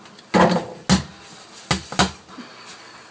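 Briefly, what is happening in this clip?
Mini basketball thudding against the hoop, door or floor.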